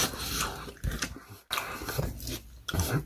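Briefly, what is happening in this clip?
A person eating, chewing rice vermicelli noodles and crunchy shredded cabbage in uneven bursts, with now and then a slurp as noodles are sucked in from chopsticks.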